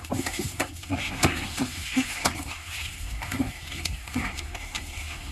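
Bullock cart rolling over dry sugarcane trash on soft, wet ground: irregular clicks, knocks and rattles from the cart's steel frame and wheel, over a steady low rumble.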